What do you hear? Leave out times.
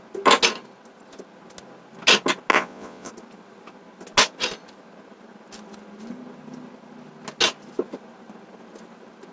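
Irregular sharp clicks and taps, a dozen or so, from handling a soldering iron, small LEDs and a circuit board while soldering, over a faint steady hum.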